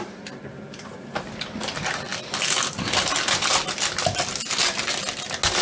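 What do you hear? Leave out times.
Plastic shrink wrap being torn off a sealed trading-card box and a foil card pack being torn open, both crinkling and crumpling in the hands.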